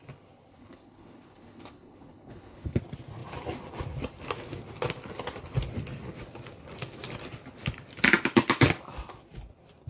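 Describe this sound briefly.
Hands handling and picking at a heavily taped package: scattered clicks, scrapes and rustles.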